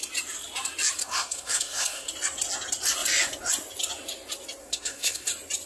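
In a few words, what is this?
cormorant chick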